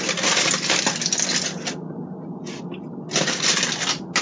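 Aluminium foil being unwrapped by hand, crinkling and crackling in two spells with a quieter pause of about a second and a half between them.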